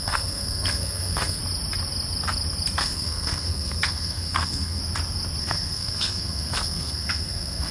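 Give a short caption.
Night insects trill steadily at a high pitch.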